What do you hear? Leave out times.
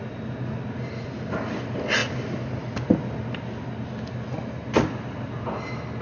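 A butcher's knife knocking on a plastic cutting board as fat is trimmed from raw strip steaks, and the steaks being set down and handled: about a dozen short sharp knocks at irregular intervals, over a steady low hum.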